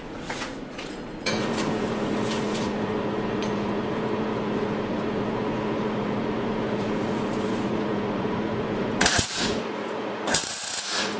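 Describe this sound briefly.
Light clanks of steel being handled.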